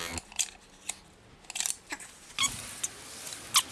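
Scattered small metallic clicks and scrapes of hands handling parts on a bare Porsche Boxster S engine block, with a sharper click near the end.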